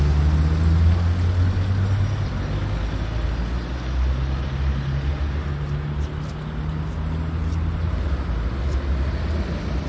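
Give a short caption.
City street traffic.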